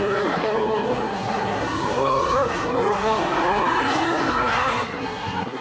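Ensign historic Formula One car's Cosworth DFV V8 accelerating hard, its pitch climbing steadily, dropping briefly at an upshift about two and a half seconds in, then climbing again before fading as the car pulls away.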